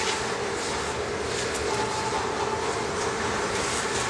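Steady rushing noise of a glass studio's gas-fired furnace burners and blowers running, with a constant hum in the middle range.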